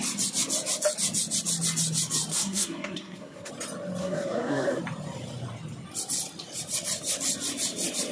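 A wire brush scrubbing back and forth across the wet fins of a radiator core in rapid strokes, about five a second. The strokes pause for about three seconds in the middle and then resume.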